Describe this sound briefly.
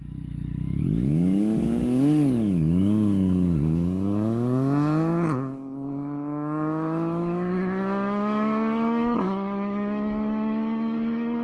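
Yamaha MT-09 three-cylinder engine through a full Akrapovič exhaust.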